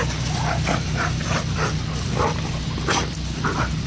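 An Alaskan malamute and a pit bull play-fighting, making a quick, uneven run of short growls and grunts.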